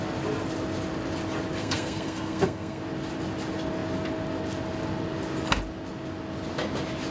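Steady machine hum with a low two-note drone, with a few sharp metal clinks and scrapes of a spatula against an oven tray in a combi oven, the sharpest about five and a half seconds in. The hum cuts off abruptly near the end.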